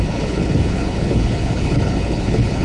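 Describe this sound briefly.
Hurricane wind and heavy rain buffeting a moving car.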